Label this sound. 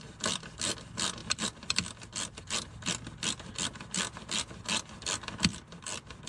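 ratchet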